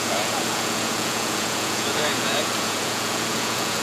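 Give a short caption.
Metal clicks and jingling of handcuffs and keys as a suspect is cuffed and searched, in short clusters, over a steady low hum.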